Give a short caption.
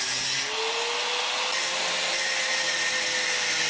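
Angle grinder with an abrasive cut-off disc cutting through a cast bronze piece, the motor's pitch rising and falling as the disc bites into the metal.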